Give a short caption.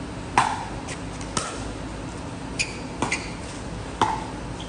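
Pickleball rally: the sharp pock of paddles striking the hollow plastic ball, with bounces on the concrete court, about seven hits at uneven spacing over a steady background hum.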